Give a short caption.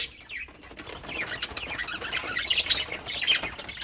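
Budgerigars chirping.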